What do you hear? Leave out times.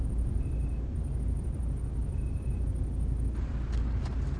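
Film soundtrack ambience: a steady low rumble under a high, continuous chirring hiss with brief gaps and a few short high tones.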